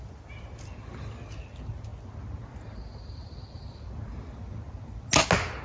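A compound bow being shot: after several seconds of quiet at full draw, one sharp, loud crack of the string and limbs on release about five seconds in, followed a split second later by a second, weaker smack.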